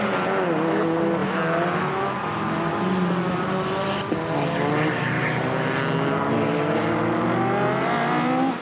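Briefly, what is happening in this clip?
Lancia Delta HF Integrale EVO Proto's turbocharged 2.0-litre four-cylinder engine driven hard on track, revs climbing and dropping again and again through quick sequential-gearbox shifts.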